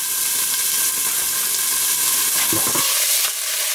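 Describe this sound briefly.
Beef steaks frying in rendered fat-tail lamb fat in a very hot roasting pan.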